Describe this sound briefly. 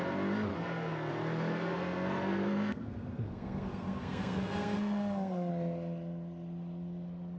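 Audi RS 3 LMS TCR race car's turbocharged 2.0 TFSI four-cylinder heard from inside the cockpit at speed, its note climbing and dropping repeatedly through gear changes.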